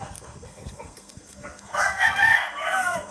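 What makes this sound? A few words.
rooster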